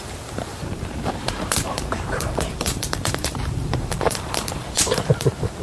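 Wood fire burning in a small folding camp stove, crackling with irregular sharp pops that come thicker from about one and a half seconds in, the loudest a little past four and a half seconds in.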